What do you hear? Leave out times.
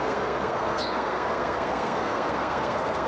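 Steady rushing outdoor background noise with a few faint, short, high chirps of small garden birds.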